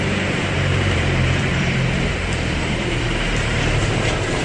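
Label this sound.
vehicle engine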